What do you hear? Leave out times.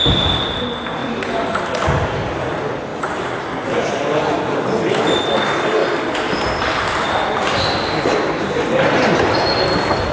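Table tennis balls clicking off bats and tables at several tables, with background chatter.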